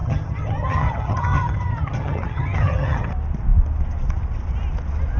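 Field hockey players shouting short calls to each other across the pitch, with a few sharp clicks of stick on ball over a steady low outdoor rumble. The shouting thickens and grows louder near the end as play reaches the goal mouth.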